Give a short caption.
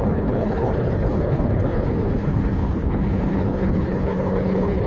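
MAN LE280B 4x4 truck driving, its diesel engine running at a steady speed with a constant drone over a rough low rumble.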